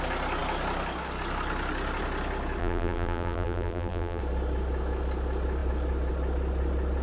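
Caterpillar diesel engine in a Peterbilt 359 idling steadily on its first run after a fresh coolant fill, warming up.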